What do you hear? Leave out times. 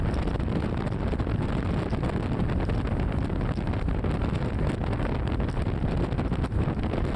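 Fishing boat running at speed on three outboard motors: a steady, loud rush of wind buffeting the microphone mixed with the engines' drone and the hiss of water.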